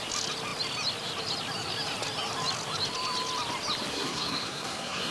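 Many birds calling at once: short high chirps and whistles overlapping, over a faint steady low tone.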